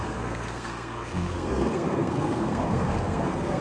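Wind rumbling on the microphone and rolling road noise while riding a small open vehicle along a road.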